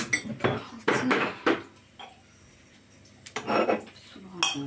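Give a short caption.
Dishes, spoons and glasses clinking and clattering in many short, irregular knocks as they are handled and put out to set the table.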